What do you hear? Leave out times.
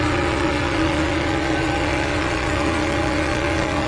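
The engine of a 13-horsepower high-pressure sewer jetter running steadily at constant speed, with a steady hiss over it, as its turbo drill nozzle works against a grease blockage in the drain line.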